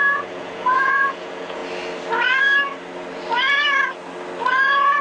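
Recorded kitten meows played through a phone's speaker: five high mewing calls, each about half a second long and roughly a second apart, over a steady low hum.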